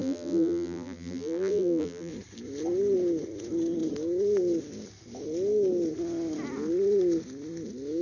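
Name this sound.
pigeon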